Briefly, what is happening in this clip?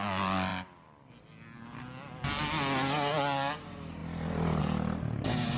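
Dirt bike engines revving and accelerating hard in a string of separate passes, each starting and stopping abruptly, with the pitch rising and falling as the throttle works.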